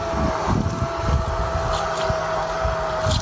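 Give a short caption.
Small remote-control boat's motor running with a steady high whine as it tows a fishing net out across the water, over gusts of wind buffeting the microphone.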